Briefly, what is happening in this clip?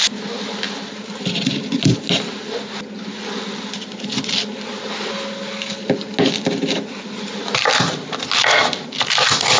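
Flour-dusted yellow croakers sizzling steadily as they fry in oil in a pan.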